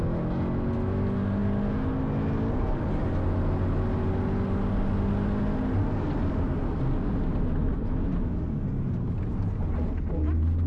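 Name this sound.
car engine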